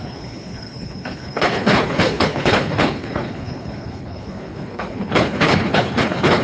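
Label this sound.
train wheels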